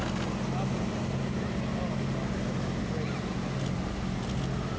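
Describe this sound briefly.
A steady low mechanical hum with scattered voices over it.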